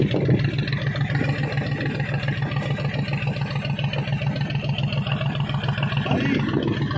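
Fishing launch's engine running steadily, with a rapid even low throb.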